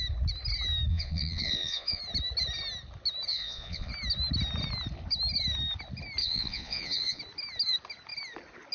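Birds calling over and over with short, high, curving chirps, two or three a second, with a low rumble coming and going underneath.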